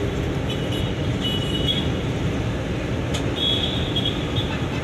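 Train running along the track, heard from the front cab: a steady rumble with short high-pitched squeaks on and off.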